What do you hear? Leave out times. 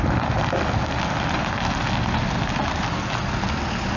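Ford 6.7 L Power Stroke V8 turbo diesel idling steadily.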